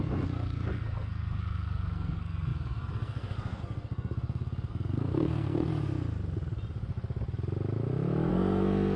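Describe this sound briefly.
Yamaha scooter's 210cc big-bore single-cylinder engine and CVT running at high speed, under heavy wind rush.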